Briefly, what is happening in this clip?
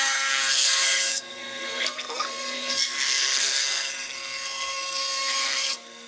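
Spindle shaper cutting the curved edge of a hardwood door panel fed by hand against a template.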